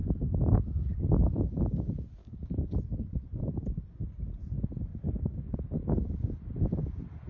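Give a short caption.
Wind buffeting the microphone.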